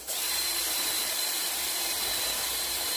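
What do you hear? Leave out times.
A small electric motor whirring at a steady speed with a thin whine.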